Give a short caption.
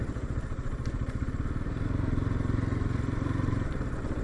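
Motorcycle engine running as the bike is ridden along a rough dirt trail, its note shifting with the throttle. Scattered small knocks run through it.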